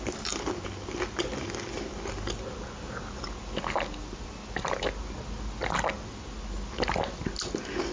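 Close-miked chewing of crunchy fried food, scattered moist crunches and clicks, with a few swallows of water around the middle.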